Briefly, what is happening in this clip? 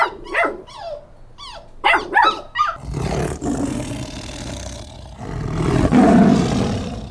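A string of different animal calls one after another.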